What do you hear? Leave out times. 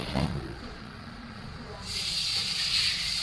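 Kitchen clatter.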